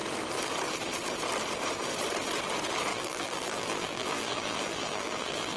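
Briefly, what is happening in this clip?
Mountain bike riding noise picked up by a bike-mounted camera: knobby tyres rolling over a rough surface, with small rattles and clicks and wind on the microphone, a steady rushing noise.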